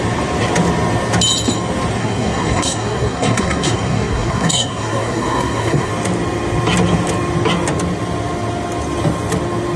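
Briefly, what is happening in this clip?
Hydraulic vertical briquetting press compacting copper chips.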